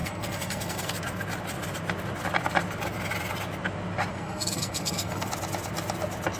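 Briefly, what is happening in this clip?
Toothbrush bristles scrubbing a TV circuit board wet with cleaning liquid: a dense scratchy brushing that comes in short spells, with a few light taps from handling the board, over a steady low hum.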